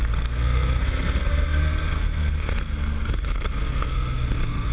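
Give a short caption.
Motorcycle engine pulling up a winding climb, its pitch rising and falling several times as it accelerates and eases off through the bends, over a steady low rumble.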